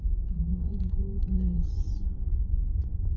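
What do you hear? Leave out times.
Car cabin road noise while driving slowly: a steady low rumble from the tyres and engine, with scattered small clicks.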